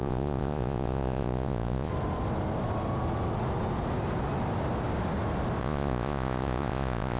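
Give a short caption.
V8 car engine and exhaust under full-throttle acceleration.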